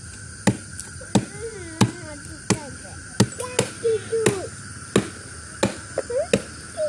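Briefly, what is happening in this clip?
A hand-held blade chopping into the wood at the base of a tree stump.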